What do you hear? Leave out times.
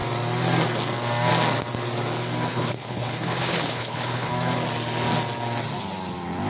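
Europa Hilt EH4300 (TB43-type) two-stroke brush cutter running at high revs, its pitch wavering up and down as the 2.4 mm nylon-line trimmer head whips through thick grass, with a steady hiss from the line.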